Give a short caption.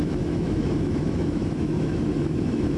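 Steady loud roar of a jet airliner's engines and rushing air heard from inside the cabin during the climb after takeoff, with a faint high whine that comes and goes.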